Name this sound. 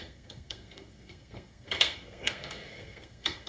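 nut and bolt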